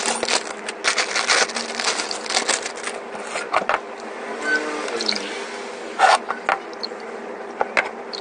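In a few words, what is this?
chip packet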